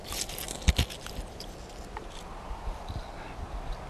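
Steady outdoor ambience hiss, with a few sharp clicks and knocks in the first second, the loudest just before the one-second mark.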